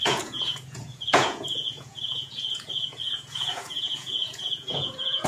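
An insect chirping in a steady rhythm, about three high chirps a second, with a few sharp knocks, the loudest about a second in and near the end.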